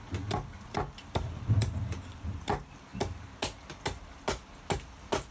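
Small carving axe chopping into the wooden kuksa blank, a quick run of sharp strikes about two a second, trimming waste wood from the sides of the handle.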